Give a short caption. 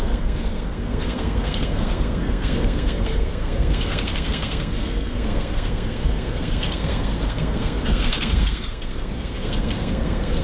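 Scania K94 coach under way, heard from inside the passenger cabin: a steady low rumble of engine and road noise.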